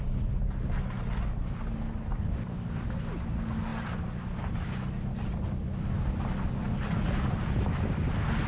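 Wind buffeting the microphone over the steady low drone of a vehicle engine, as heard riding in the open back of a moving truck.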